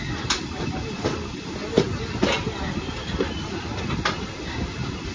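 Passenger train coaches running on the rails, heard at an open coach door: a steady rumble with several sharp, irregular clacks from the wheels on the track.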